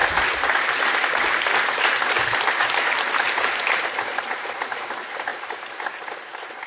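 Audience applauding, a dense patter of many hands clapping that fades away over the second half.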